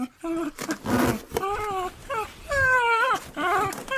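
A dog whining and whimpering: several drawn-out whines, each rising and then dropping in pitch.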